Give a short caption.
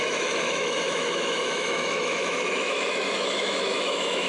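Radio-controlled Volvo A45G articulated dump truck model running and tipping its bed, a steady engine-like drone with a motor whir.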